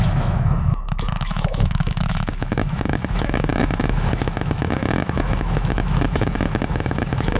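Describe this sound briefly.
Consumer firework battery firing, its shots bursting into dense crackling: a fast, unbroken run of sharp pops over a low rumble.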